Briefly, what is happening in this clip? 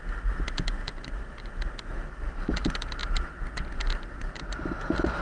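Riding noise from a bicycle: steady wind and road rumble with scattered sharp clicks and rattles.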